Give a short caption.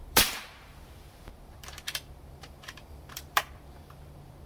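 Air Venturi Avenger .22 PCP air rifle firing three test shots after its regulator and hammer spring were adjusted. Each shot is a sharp crack.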